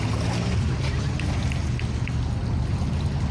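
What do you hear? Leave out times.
Small waves lapping against shoreline rocks.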